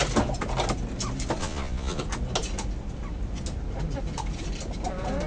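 Soft cooing bird calls, with a wavering call about four and a half seconds in, over scattered light clicks and rustles and a sharper tap under half a second in.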